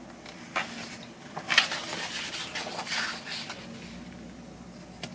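Pages of a paper colouring book being turned and smoothed down by hand: a few short rustles of paper, the loudest a little under two seconds in.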